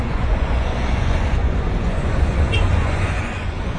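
City street traffic noise: a steady low rumble of passing vehicles with an even hiss over it.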